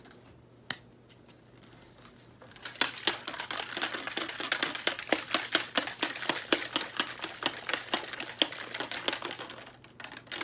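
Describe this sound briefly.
Plastic shaker bottle being shaken hard to mix a drink powder into water, the loose shaker ball inside rattling and clacking in rapid strokes. A couple of single clicks come first.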